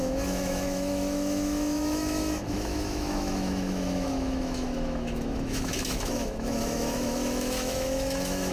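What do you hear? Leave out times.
Rally car's engine heard from inside the cabin at stage pace, revving up and dropping back with each gear change.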